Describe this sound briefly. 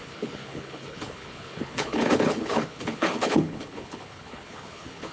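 Plastic body panels and seat hardware of a Honda Airblade scooter being pulled and worked by hand while the seat is taken off.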